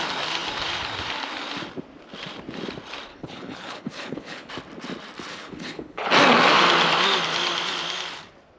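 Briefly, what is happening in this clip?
RC snowmobile's brushless electric motor and geared track drive run under throttle, the whine rising and falling in pitch as the track churns through deep snow. There are three long bursts.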